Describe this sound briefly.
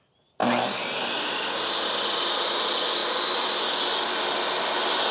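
Hercules 10-inch compact table saw switched on and running free with its 40-tooth blade and no wood being cut.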